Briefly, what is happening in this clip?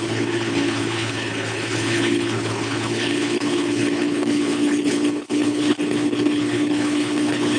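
Outboard motor of a small open boat running at speed, a steady engine drone.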